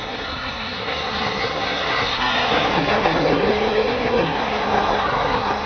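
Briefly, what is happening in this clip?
Lima 1:45-scale model train running along its track, its motor whirring and its wheels rumbling on the rails.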